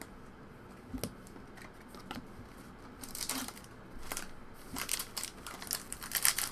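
Foil wrapper of a trading-card pack crinkling and tearing as it is opened, thickest near the end. A few light clicks and rustles of cards being handled come before it.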